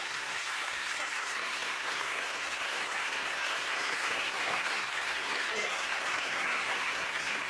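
Audience applauding: a steady, sustained round of clapping.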